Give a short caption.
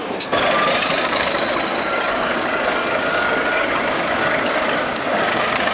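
Diesel switcher locomotive running as it approaches and passes close by, pulling freight cars.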